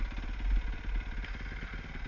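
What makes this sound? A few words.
dirt bike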